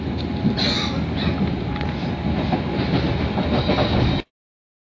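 A passenger train running, heard from inside the carriage through a phone's microphone. The sound cuts off abruptly to silence about four seconds in.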